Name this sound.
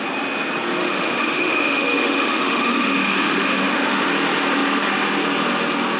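engine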